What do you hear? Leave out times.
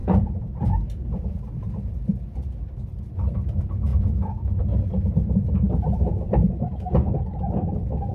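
Fujikyu Railway train heard from inside the passenger car as it runs into the station: a steady low rumble of wheels and running gear, with scattered sharp clicks and knocks from the wheels crossing rail joints and points.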